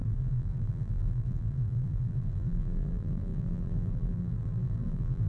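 Car driving along a city avenue, heard from inside the cabin: a steady low rumble of engine and road noise.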